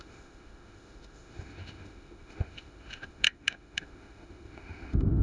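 Low background hiss, then a quick run of sharp little clicks and ticks about three to three and a half seconds in, from hands handling a small fishing rod, reel and lure.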